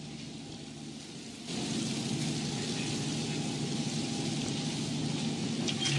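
Rustling of several people pushing through dense dry scrub: a steady hiss that gets louder about one and a half seconds in, over a low steady hum.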